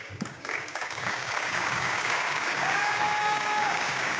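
Large hall audience applauding, the clapping building over the first second and then holding steady.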